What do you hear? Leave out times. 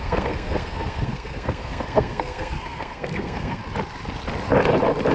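Mountain bike riding a dirt forest trail, heard from a camera on the bike or rider: wind rushes over the microphone, with tyre noise and frequent rattles and knocks as the bike rolls over the bumpy ground.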